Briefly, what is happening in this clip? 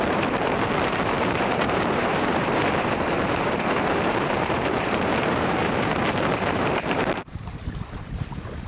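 Loud wind on the microphone and water rushing and splashing along the hull of a Hobie Island sailing trimaran under way at speed.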